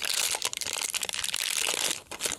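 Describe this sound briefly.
Foil blind-bag wrapper crinkling and crackling as fingers work at it to get it open.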